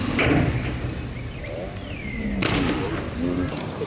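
Inline skates striking a wooden takeoff ramp and the asphalt during a freestyle high jump: a dull thump about half a second in, then a sharp clack about two and a half seconds in, the loudest sound.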